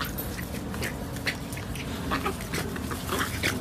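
Small dogs scuffling over a ball on grass: faint rustling and scrabbling with a few soft whines.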